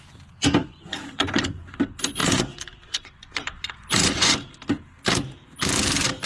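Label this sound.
impact wrench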